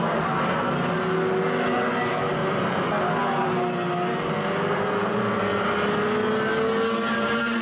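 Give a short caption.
Several banger racing car engines running and revving together as a pack, their pitch rising and falling as the cars accelerate and ease off.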